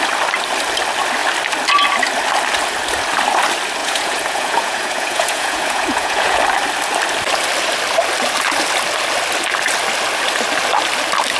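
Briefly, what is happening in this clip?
Shallow river running over stones, with scattered short knocks and splashes as river stones are lifted and set down in the water by hand.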